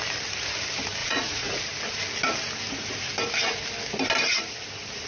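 Shredded cabbage and onion sizzling in hot oil in a frying pan as a spatula stirs them, with several short scrapes and knocks of the spatula against the pan.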